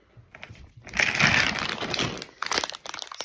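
Crinkly plastic snack packaging being handled, rustling and crackling briefly at the start and then loudly for about a second and a half from about a second in.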